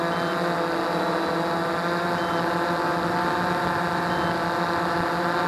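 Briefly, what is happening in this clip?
Quantum Nova quadcopter's brushless motors and propellers running with a steady whine as it descends to land under return-to-home mode.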